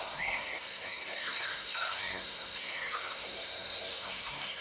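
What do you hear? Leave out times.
Dusk chorus of insects: a steady high-pitched trilling, mixed with many short bird chirps.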